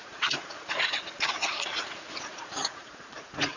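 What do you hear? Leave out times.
A person chewing chicken feet close to the microphone.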